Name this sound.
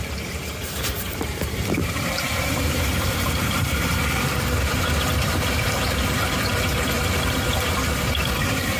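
burst water pipe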